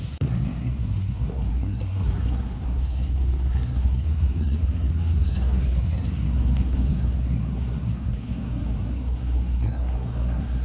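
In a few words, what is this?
cricket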